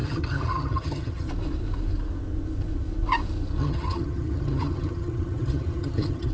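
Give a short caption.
A steady low hum, with a few faint light clicks and taps as a small diecast toy car on rubber tires is rolled and handled on a tabletop.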